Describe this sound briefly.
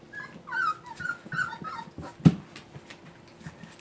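Young Labrador Retriever puppies whimpering in play.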